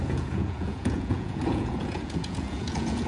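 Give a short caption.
Peterbilt 348 rear-load garbage truck with an EZ-Pack packer body running.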